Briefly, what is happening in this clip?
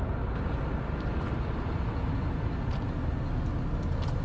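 Concrete mixer truck's diesel engine idling steadily.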